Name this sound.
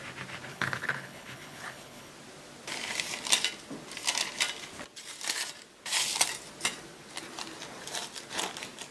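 parchment paper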